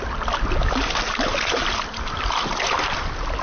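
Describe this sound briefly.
Water of a shallow, gravel-bottomed stream running and splashing.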